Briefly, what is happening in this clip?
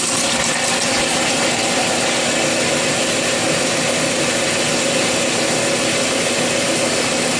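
A steady low hum.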